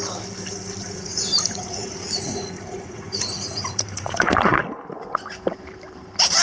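Swimming-pool water splashing and sloshing as a dog swims, heard through a camera at the waterline that dips in and out of the water: muffled underwater sound with a steady low hum at first, a brief loud splash about four and a half seconds in, and heavier splashing near the end.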